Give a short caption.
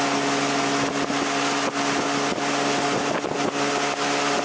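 Jet boat engine running under way at a steady speed over rushing water and wind, its note shifting in pitch a couple of times.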